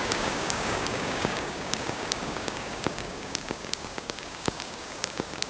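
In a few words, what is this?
crackle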